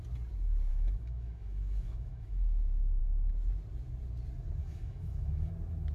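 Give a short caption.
Cabin sound of a BMW X4 3.0d, a straight-six diesel, on the move: a steady low engine and road rumble.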